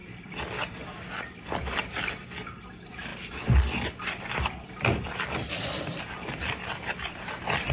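A spoon stirring a wet flour, salt, water and oil play-dough mixture in a plastic mixing bowl: irregular clicks and scrapes against the bowl, with a few duller knocks.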